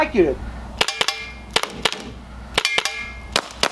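Compressed-air PepperBall launcher firing a quick string of about seven sharp shots, several in close pairs. Some shots are followed by a short metallic ring as the balls strike a steel shovel.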